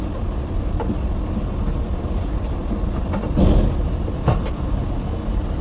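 Steady low hum of workshop background, with a few light clicks and a short scraping rustle about three and a half seconds in, from hands working at plastic trim on a car's door frame.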